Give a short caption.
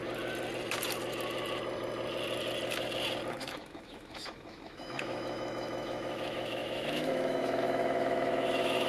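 Simulated truck engine sound from the Tamiya Hilux High-Lift RC truck's onboard sound unit. It alternates between a quiet idle and a louder running note.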